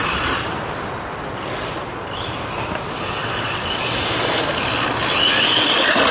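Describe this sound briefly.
Redcat Blackout XTE electric RC monster truck running across dry grass, its motor and drivetrain sounding over tyre noise.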